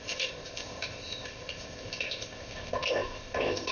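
Mustard seeds, chana dal, urad dal and dried red chillies sizzling in hot oil in a pan for a tempering, with a spoon stirring and scraping against the pan now and then, a few stronger strokes about three seconds in.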